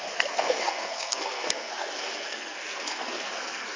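Mountain stream water rushing steadily, with a sharp click a little after a second in.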